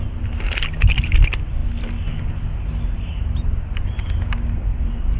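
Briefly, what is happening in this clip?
Outdoor ambience at a forest water hole.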